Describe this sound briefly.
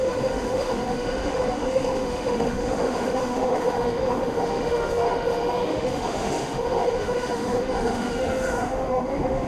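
Tokyu 5000 series subway car running in a tunnel, heard from inside: the Hitachi IGBT VVVF inverter gives a steady multi-tone whine over wheel and rail noise.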